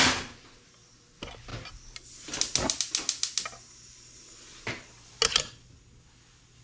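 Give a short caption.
Kitchen tap running into a stainless steel sink while a pot is scrubbed and meat is rinsed under the stream in a hammered aluminium pot, with occasional knocks of the pot.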